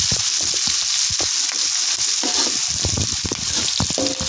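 Sliced shallots, garlic and chillies sizzling in hot oil in a wok, with a metal spatula scraping and knocking against the wok in quick irregular strokes as they are stir-fried.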